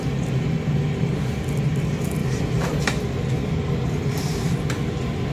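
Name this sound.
room rumble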